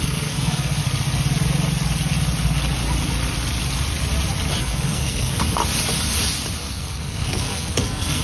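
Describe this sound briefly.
Chilli chicken sauce bubbling and sizzling in a wok while a metal ladle stirs and scrapes against the pan.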